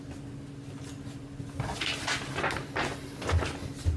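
A sheet of paper being pulled free of painter's tape and lifted off a board: a run of short rustles and crackles starting about halfway in, over a faint steady hum.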